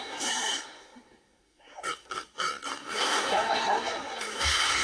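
Audience laughter, rising and filling out in the second half, broken by a few short comic noises from the stage.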